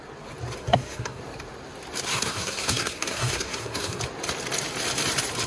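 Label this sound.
plastic bag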